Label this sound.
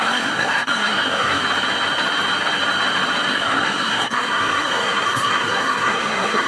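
machine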